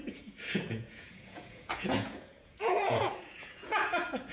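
Baby laughing in several short bursts.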